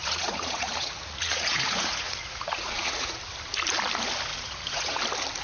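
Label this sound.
kayak paddle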